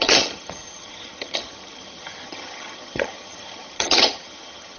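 Wooden toy blocks knocking and clacking against each other and the wooden train's pegs as they are handled. There is a sharp knock just after the start, a few light clicks, then a cluster of knocks about four seconds in and one more near the end.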